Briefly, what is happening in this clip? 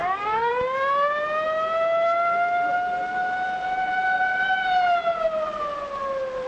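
A wailing siren in slow cycles: it falls away.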